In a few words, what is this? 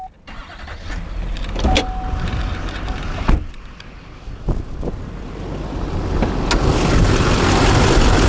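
diesel engine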